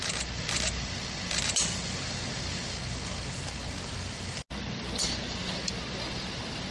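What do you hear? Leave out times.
Sharp clicks of golf balls being struck on a practice range.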